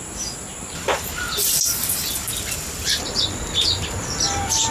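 Birds chirping faintly, with a couple of sharp clicks about a second and two seconds in.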